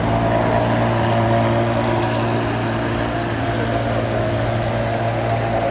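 Ferrari 599 GTO's V12 engine running steadily at low revs as the car pulls slowly away in first gear, with no revving.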